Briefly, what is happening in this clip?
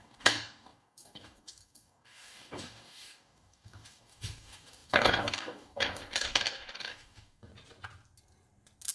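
Metal hardware clinking and rattling as bolts, nuts and washers are handled and fitted by hand through the steel hinge plates of an aluminium/steel folding loading ramp. The clinks come in bursts with short quiet pauses between them.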